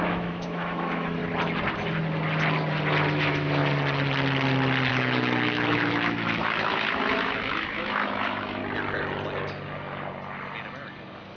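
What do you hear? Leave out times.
A P-51D Mustang's Packard V-1650 Merlin V-12 engine and propeller in flight overhead.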